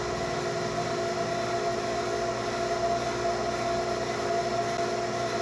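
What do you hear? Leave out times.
A 7 CFM HVAC vacuum pump running with a steady, even hum, pulling a deep vacuum on a jar of water so that the water boils and cools.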